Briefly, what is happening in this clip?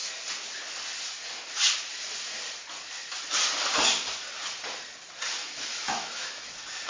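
Grapplers' bodies scuffing, rubbing and bumping on foam floor mats in a small room, with irregular shuffling noise and a few louder thumps.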